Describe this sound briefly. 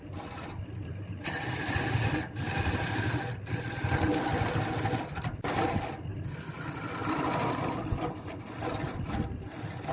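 Hand-held turning tool cutting a spinning wooden vase blank on a wood lathe: a continuous rasping scrape of the tool shaving the wood, with the lathe running underneath.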